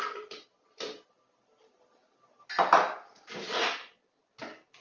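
Pomegranate seeds being tipped into a plastic blender jar, heard as several short bursts of clatter, the loudest about three seconds in.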